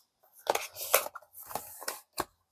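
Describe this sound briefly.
Handling of a book-style Blu-ray case: a disc slid along its cardboard sleeve, the cardboard case closed and its cover rubbed and slid in the hands. Irregular scrapes, rubs and sharp taps follow one another with short pauses between them.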